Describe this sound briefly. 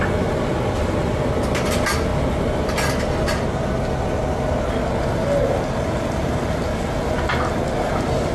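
Sliced sausage frying in a nonstick pan on a gas stove, with the pan shaken and tossed, under a steady hum. A few clicks and knocks of the pan and utensils come through.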